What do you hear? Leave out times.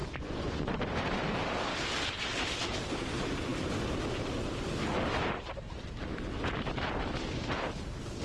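Heavy wind rumble on the microphone from riding downhill at speed, mixed with the rushing scrape of snowboard edges carving on groomed snow.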